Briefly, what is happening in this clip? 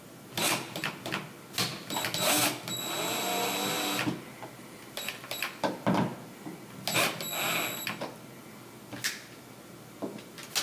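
Black & Decker cordless drill driving the mounting screws of a light switch into the wall box.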